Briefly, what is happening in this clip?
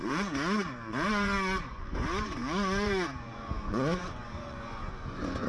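Motocross dirt bike engine heard close up from the bike itself, revving up and dropping off over and over as it accelerates, shifts and slows, with a few short stretches held at a steady pitch.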